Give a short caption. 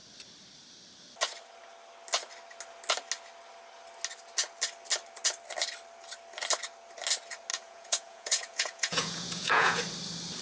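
Kitchen knife chopping an onion on a wooden cutting board.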